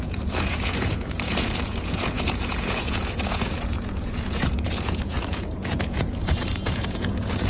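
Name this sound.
glove crinkling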